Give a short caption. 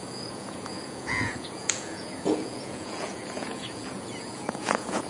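Open-air lakeside ambience.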